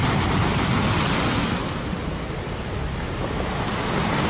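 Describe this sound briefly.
Sea waves washing in on the shore.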